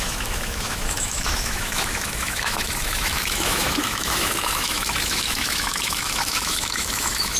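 Small stream of water trickling steadily over stone steps in a stone-lined channel.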